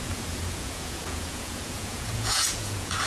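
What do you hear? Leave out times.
Tarot cards sliding against each other as cards are drawn off the front of the deck and moved to the back.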